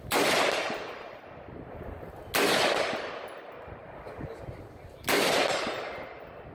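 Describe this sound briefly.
Shots from an AR-15-style semi-automatic rifle.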